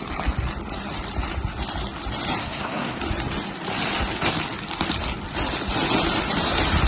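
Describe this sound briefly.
Plastic courier mailer being torn open and handled, with irregular crinkling and rustling of the plastic and scattered crackles.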